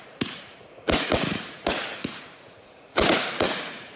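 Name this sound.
fireworks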